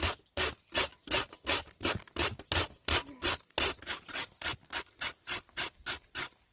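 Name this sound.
grater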